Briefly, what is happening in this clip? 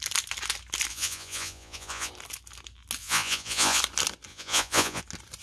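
Wrapper of a Panini NASCAR trading card pack crinkling and tearing as it is opened.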